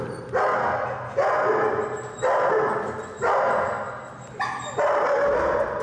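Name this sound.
dog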